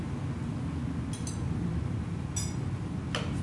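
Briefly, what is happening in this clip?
About half a dozen scattered light clicks and taps from a hand-held spray bottle and a plastic bin being handled, two of them with a brief high ring, over a steady low background rumble.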